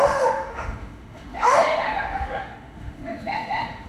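Dog barking: three barks about a second and a half apart.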